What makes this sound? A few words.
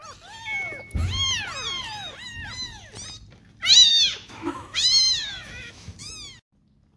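kitten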